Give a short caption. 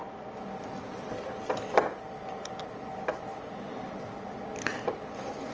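Hands handling a leather strap and a small copper rivet.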